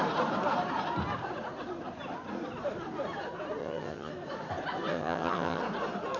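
Theatre audience laughing together, loudest at the start and then carrying on steadily.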